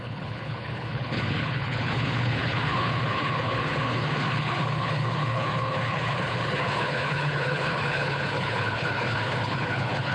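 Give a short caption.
Freight train passing close by.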